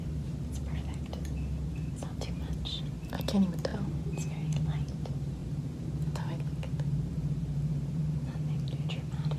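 Soft whispering with faint taps and rustles as a makeup brush and a pink blush compact are handled, over a steady low hum.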